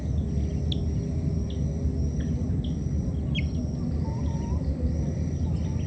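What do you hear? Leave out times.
Outdoor ambience over a steady low rumble and a steady high buzz.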